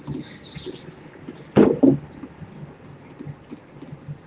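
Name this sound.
computer mouse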